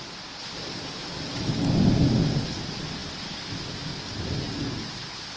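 Thunder rumbling over a steady hiss of rain: a loud low rumble swells about two seconds in and fades, followed by weaker rolls of thunder a couple of seconds later.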